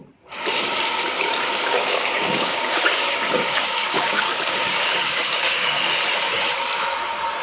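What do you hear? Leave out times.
Bathroom sink tap running steadily while the face is rinsed after a shave.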